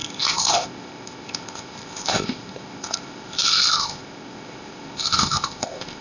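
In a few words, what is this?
potato chip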